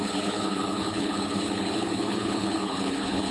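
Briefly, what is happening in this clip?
A hexacopter's electric motors and propellers running steadily in flight, heard up close from the onboard camera, with a whine that wavers slightly in pitch.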